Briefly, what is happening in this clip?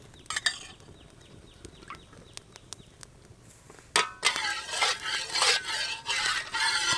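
Scattered clinks and knocks of pots, bowls and utensils while cooking.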